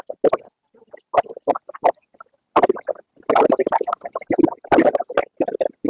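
Muffled, unintelligible talking in short broken bursts, heavier in the second half.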